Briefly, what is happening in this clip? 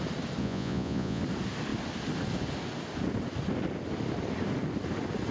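Wind buffeting the microphone in a continuous rumbling rush, with waves on choppy lake water beneath it.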